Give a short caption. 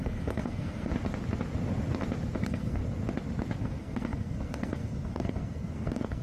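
Fireworks display: a rapid, continuous run of bangs and crackles over a steady low rumble.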